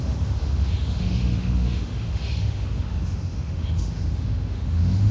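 Heavy diesel machinery running with a steady low rumble that swells a little near the end, with birds chirping several times over it.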